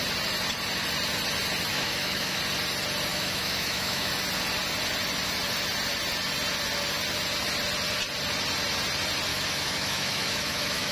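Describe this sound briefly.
Large band sawmill running and cutting through a teak log: a steady hiss of the blade in the wood over the machine's constant hum.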